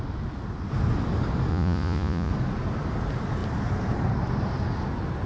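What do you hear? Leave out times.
Jet airliner on landing approach passing low overhead.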